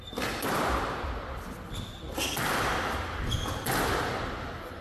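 Squash rally: the ball is struck hard by the rackets and smacks the walls, four sharp hits about one and a half seconds apart, each echoing around the court, with short high squeaks between.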